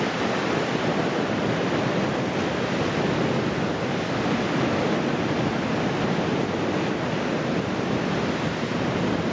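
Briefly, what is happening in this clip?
Strong wind on the microphone over choppy river water washing against a rocky shore: a steady, loud rushing noise.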